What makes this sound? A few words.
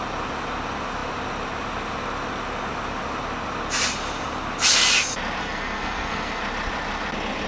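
lift vehicle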